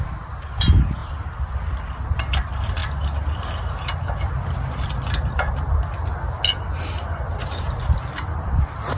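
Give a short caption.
Light metal clinks and clicks as a steel sickle section is handled and fitted onto a sickle bar mower's knife bar.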